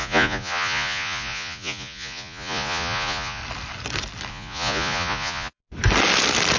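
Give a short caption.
Crunchy bead-filled slime squeezed and kneaded by hand: a continuous crinkling, crackling crunch of many small clicks.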